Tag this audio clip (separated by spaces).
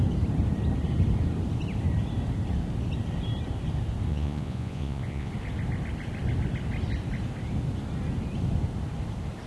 field-recording mudflats nature